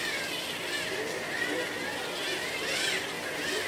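Small electric facial cleansing brush running steadily as it scrubs lathered skin: a motor whirr with a faint wavering whine.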